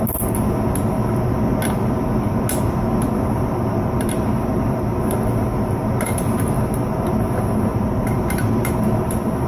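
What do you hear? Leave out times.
Torque wrench on the camshaft bearing-cap nuts, rechecking each at 15 ft-lb: irregular light clicks one after another, over a steady hum.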